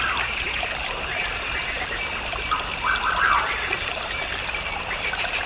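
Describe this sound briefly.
Rainforest field recording: a brook trickling steadily, with a high-pitched chorus of birds calling in the background.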